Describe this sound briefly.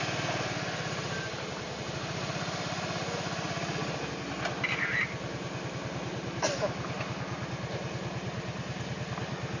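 Kawasaki KVF 750 quad's V-twin engine running steadily at low revs as the ATV rolls slowly down a steep dirt trail, with a few short sharp sounds over it.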